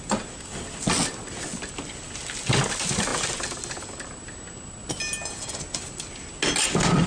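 Irregular metal clanks and knocks of a garden cart's axle being worked loose from its frame, with a short ringing rattle about two-thirds through and the loudest knocks near the end.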